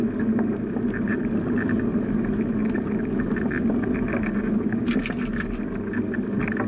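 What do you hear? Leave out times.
Steady rolling noise of a moving bicycle.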